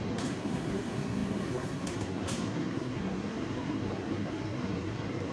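CNC sheet-metal laser cutting machine running as it cuts a pattern of holes in a steel sheet: a steady drone and hiss, with a few brief crackles under half a second in and again around two seconds in.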